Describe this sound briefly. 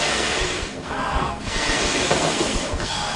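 A man blowing long breaths by mouth into the open vent of an inflatable Nemo Fillo camping pillow: two long rushing blows with a short pause between, filling the pillow with air.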